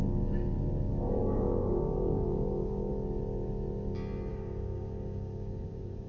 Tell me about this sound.
Soundscapes > Nature
Here are a few edits from a long recording (12 hour) of storm Bert November 2024 here in central Scotland. The sounds are both the wind swelling on the harp in addition to the rain hitting the strings of my DIY electric aeolian harp. THis is a selection of short edits that reflect the more interesting audio moments captured.